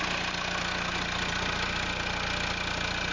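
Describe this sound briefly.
Diesel engine of a 1992 Hyster H155XL forklift idling steadily.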